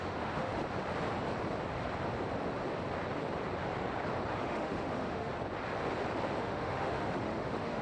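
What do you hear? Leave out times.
Steady, loud rush of airflow buffeting the microphone of a camera carried on a model glider in flight.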